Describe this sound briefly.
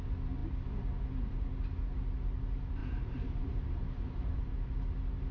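Double-decker bus running, heard from inside on the upper deck: a steady engine and road rumble with a constant hum.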